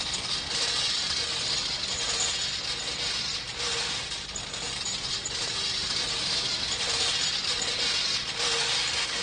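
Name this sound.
angle grinder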